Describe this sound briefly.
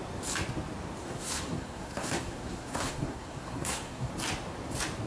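Chef's knife mincing onion on a plastic cutting board.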